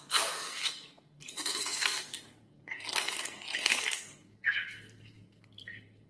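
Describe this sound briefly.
Clear slime squeezed out through the cut tip of a latex balloon into a dish of slime.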